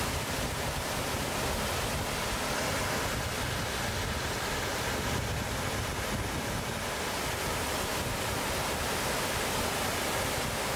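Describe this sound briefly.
Haypress Creek waterfall, a steady rush of falling water.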